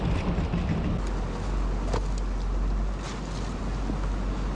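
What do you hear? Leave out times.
Fast river water rushing and wind rumbling on the camera microphone, with scattered knocks and scrapes as a loaded belly boat is dragged over gravel and pushed out into the current.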